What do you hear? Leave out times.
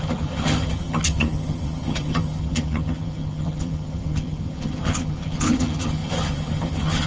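Small metal clicks and scrapes of hand tools working at the gland of a backhoe boom hydraulic cylinder, scattered and irregular.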